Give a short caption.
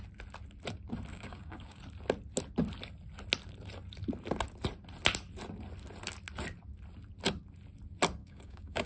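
Hands kneading and squishing thick slime mixed with small add-in bits, giving irregular sticky pops, clicks and crackles as it is pressed, stretched and folded.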